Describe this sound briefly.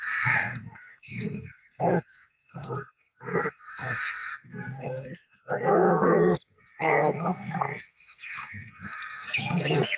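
Dogs growling in repeated short bursts as they tug and wrestle over a cloth, a Rottweiler and a German shepherd pulling on either end.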